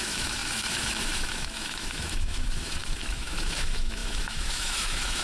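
Onions, dried tomatoes and chillies frying in hot oil in a pan, sizzling steadily with an uneven hiss.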